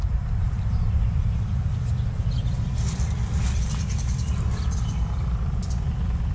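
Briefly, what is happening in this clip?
Wind buffeting a helmet-camera microphone: a steady low rumble while the Gogoro electric scooter moves slowly along the path.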